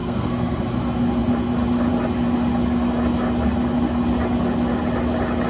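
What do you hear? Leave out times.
Electrolux LAC17 top-load washing machine spinning its basket of laundry, running with a steady hum.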